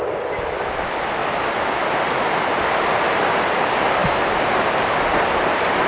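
River rapids rushing: a steady, even rush of white water.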